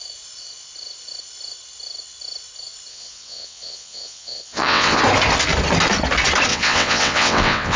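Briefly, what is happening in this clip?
Crickets chirping in a steady pulsing rhythm that slowly grows louder.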